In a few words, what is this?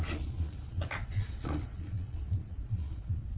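food mashing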